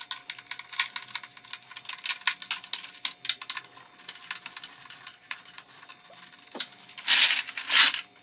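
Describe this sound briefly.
Rapid light clicking and clattering of plastic vacuum-cleaner parts from a Hoover Elite 700 upright being fitted together by hand and screwed with a screwdriver.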